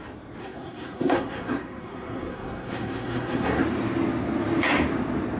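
Knife peeling pumpkin skin on a cutting board: light scraping and handling, a click about a second in, and one sharp knock on the board about four and a half seconds in.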